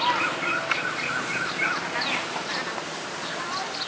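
Birds chirping: many short, overlapping calls, with a quick run of evenly spaced notes in the first second and a half.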